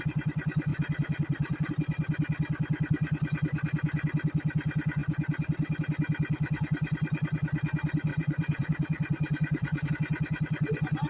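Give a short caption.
Small inboard engine of an outrigger fishing boat running steadily at cruising speed, a fast, even firing beat heard from on board.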